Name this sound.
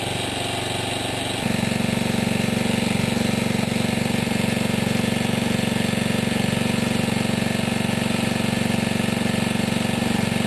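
log splitter engine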